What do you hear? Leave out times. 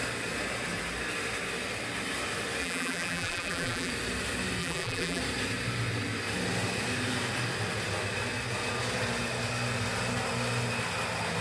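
Model railway train running: the small electric motor and gears whirring steadily, with the wheels running on the rails.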